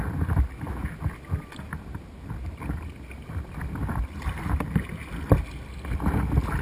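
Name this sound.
kayak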